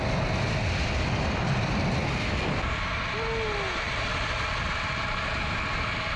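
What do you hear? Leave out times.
Wind buffeting an action camera's microphone at speed on a zipline, mixed with the steady rolling whir of the trolley on the steel cable.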